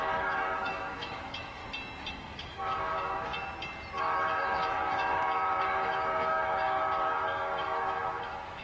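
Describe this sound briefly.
Freight train rolling away over the rails with faint rhythmic wheel clicks.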